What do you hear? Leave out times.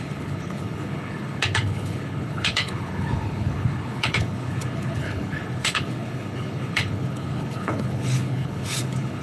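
Wooden mallet striking the handle of a steel carving chisel as it cuts into a bonsai trunk: sharp taps in short groups of a few strikes, with pauses between.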